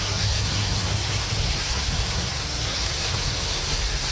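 Steady rushing, hissing water noise from a pond fountain's spray, with a low rumble underneath.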